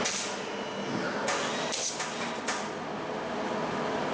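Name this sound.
power tool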